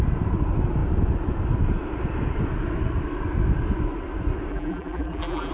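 Engines of a Boeing 777-200ER, Pratt & Whitney PW4000-series turbofans, running as the airliner taxis: a low rumble with a faint steady whine, slowly fading.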